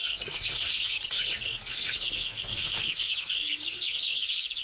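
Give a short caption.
A flock of young, newly feathered chicks peeping continuously in rapid high chirps, with wing flapping as they flutter about.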